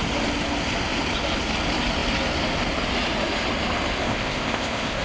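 Steady rushing outdoor background noise, wind and harbour water, with no distinct events.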